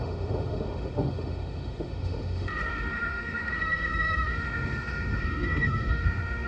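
Siren held at one steady high pitch, starting about two and a half seconds in, over a low street rumble.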